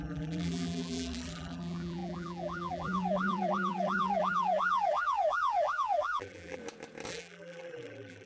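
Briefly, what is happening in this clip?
A motorcycle engine accelerating through several gears, its note climbing and dropping back at each shift.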